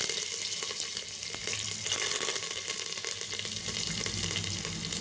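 Fresh curry leaves and spices sizzling in hot oil in a pressure cooker, a steady fierce sizzle with scattered crackles and pops: the tempering (phodni) of mustard seeds, cumin and asafoetida just after the curry leaves hit the oil.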